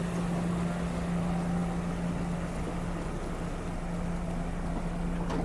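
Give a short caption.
Passenger train rolling slowly past as it backs in.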